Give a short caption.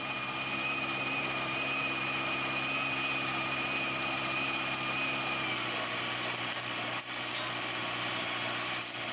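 Diesel engines of heavy equipment running steadily: a Sakai SW500 tandem road roller and a Kobelco hydraulic excavator.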